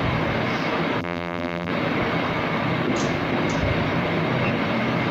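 Steady room hiss and low hum as a marker draws lines on a whiteboard, with two brief faint high squeaks about three and three and a half seconds in.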